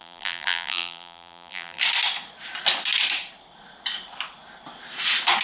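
Hand ratchet wrench clicking in three short runs, about one and a half, two and a half and five seconds in, with a few single clicks between, as the rocker assembly on an air-cooled VW engine's cylinder head is tightened down.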